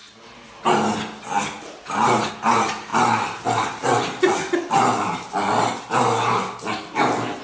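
A dog growling and barking in short, quick bursts, about two a second, starting about a second in.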